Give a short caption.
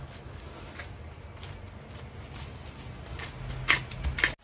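Gloved hands rubbing and pressing soft brown modelling paste over a foam base.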